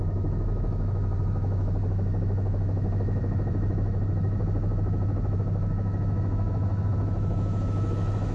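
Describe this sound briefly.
Helicopter's turbine engine and rotor running while the aircraft sits on the helipad, heard from inside the cabin.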